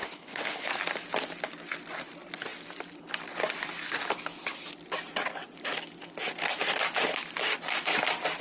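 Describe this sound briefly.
Kraft-paper bubble mailer being torn open and handled: irregular crinkling, rustling and tearing of the paper.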